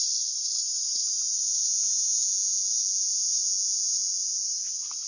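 Steady high-pitched drone of an insect chorus in tropical woodland, slowly fading towards the end. A few faint crunching steps on dry leaf litter near the end.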